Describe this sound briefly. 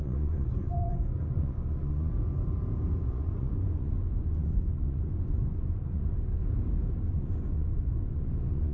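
Steady low road and tyre rumble inside the cabin of a Honda City e:HEV hybrid sedan cruising at highway speed.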